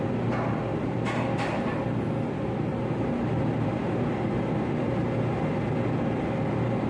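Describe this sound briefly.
Steady, loud hum of running ventilation machinery, with several steady tones.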